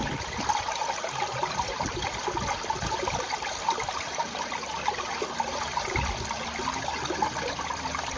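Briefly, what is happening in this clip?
Water spilling down the edge of a ridged stone water-wall and splashing onto smooth pebbles and a drain grate: a steady trickling splash, with a few soft low bumps.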